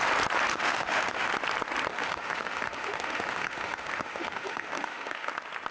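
Audience applauding in a concert hall, a dense burst of clapping that swells sharply at the start and then thins out into scattered claps toward the end.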